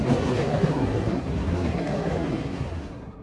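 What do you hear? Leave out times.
Freight train of tank cars and covered hoppers rolling past at close range, its wheels clattering over the rail joints.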